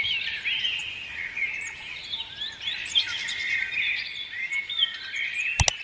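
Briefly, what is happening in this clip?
A dense chorus of small birds chirping and twittering.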